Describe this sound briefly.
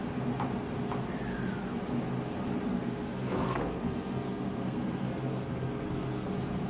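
Steady low hum of a room with running equipment.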